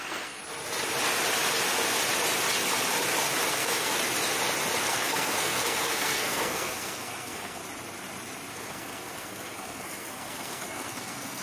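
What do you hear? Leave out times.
Powder weighing and bagging machine at work.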